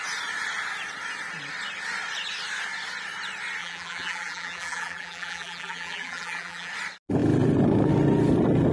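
A dense, steady chorus of birds calling. Near the end it cuts off abruptly into much louder wind rushing over the microphone and vehicle noise from a moving motorcycle.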